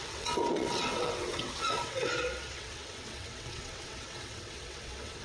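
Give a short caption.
Beef pieces frying with spices in a metal pot, stirred with a slotted spoon.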